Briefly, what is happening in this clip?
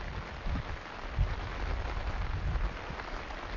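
Steady hiss of rain falling over open ground.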